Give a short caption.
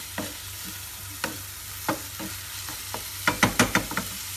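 A wooden spatula stirring and scraping a minced-meat sauce in a non-stick frying pan, over a steady sizzle of frying. It knocks irregularly against the pan.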